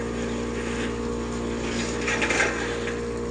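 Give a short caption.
An engine running steadily at constant speed, an even drone.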